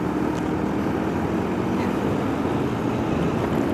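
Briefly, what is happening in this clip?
Motorcycle riding sound: the engine running under a dense rush of road and air noise. The engine note rises slowly and the whole sound grows gradually louder as the bike speeds up.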